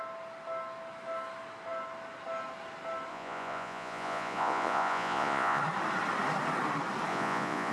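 Railway level-crossing warning bell ringing in quick even pulses, a little under two a second, until a Seibu Ikebukuro Line train running past close by drowns it out about four and a half seconds in with a steady rushing rumble of wheels on rail.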